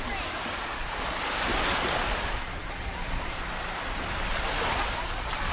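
Small waves washing onto a sandy shore, with wind buffeting the microphone and faint voices of people on the beach. The wash swells about one and a half seconds in.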